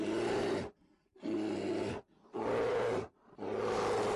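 A bear roaring four times in quick succession. Each roar is loud, deep and under a second long, with short pauses between.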